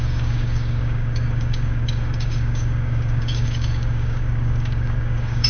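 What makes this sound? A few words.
tractor engine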